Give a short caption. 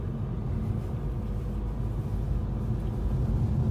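Road noise inside a moving car.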